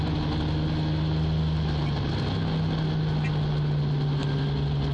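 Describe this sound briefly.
Snowmobile engine running at trail speed close to the microphone.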